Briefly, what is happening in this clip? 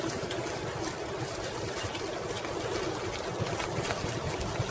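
A 1995 Schwinn Classic Cruiser bicycle rolling along a paved path, heard from a camera mounted on the bike: a steady rumble and hiss of tyres and rushing air, with a few sharp knocks and rattles from bumps.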